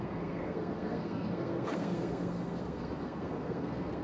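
A steady low hum with wind and water noise around a small boat, broken by one short swish about two seconds in.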